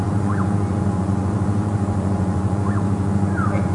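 Game-drive vehicle's engine idling steadily, with about three brief bird chirps over it.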